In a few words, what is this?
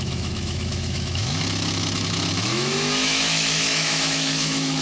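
race car engine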